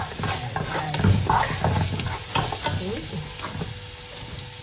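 Minced garlic sizzling in hot oil in a nonstick pot while a wooden spoon stirs it, scraping and tapping against the pot's bottom; the taps thin out after about three seconds.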